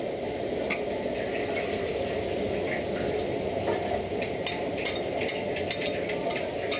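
Oil sizzling steadily in a wok of deep-frying food over a gas wok burner. A metal spatula knocks and scrapes against the wok: once about half a second in, then a quick run of sharp clinks over the last few seconds.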